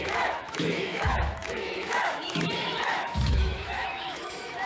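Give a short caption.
Concert crowd cheering and shouting.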